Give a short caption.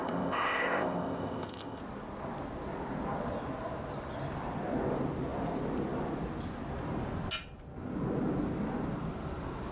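Small birds chirping in three short flurries.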